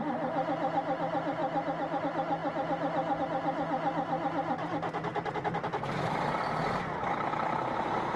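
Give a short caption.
A Prevost H3-45 motorcoach's diesel engine running steadily just after a cold start while pouring heavy smoke.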